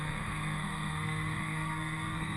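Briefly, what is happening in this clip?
BMW K1200R Sport's inline four-cylinder engine running steadily at road speed, with wind noise.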